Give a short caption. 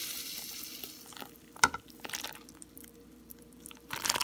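Hot broth and thick rice noodles poured from the pot into a bowl.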